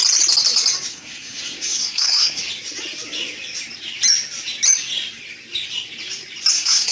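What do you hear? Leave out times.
A flock of caged lovebirds calling with short, sharp, shrill chirps, scattered irregularly.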